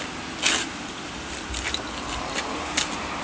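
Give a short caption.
Scattered light clicks and scrapes of a rubber orifice being pried out of an aluminum spray-nozzle tip by hand.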